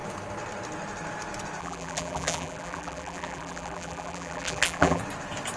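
Steady background hum broken by a few light clicks and taps, then a brief thump and more clicks near the end, as the paper diagram and the wiring board are handled.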